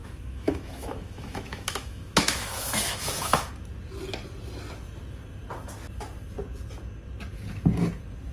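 Household objects being handled on a wooden countertop: a few light knocks, a scraping rustle lasting about a second around two and a half seconds in, and a dull knock near the end as a ceramic vase is picked up.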